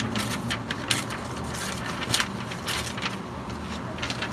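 A sheet of paper being torn by hand, a string of short, irregular crisp rips and crackles, over a low steady background hum.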